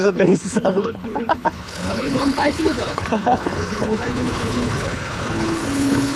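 Men's voices talking for about two seconds, then an even background hiss with scattered bits of speech.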